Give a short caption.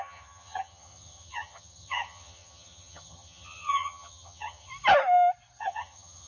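Beagle barking: short, sharp single barks in an irregular series, some in quick runs of three or four, over a faint steady hiss.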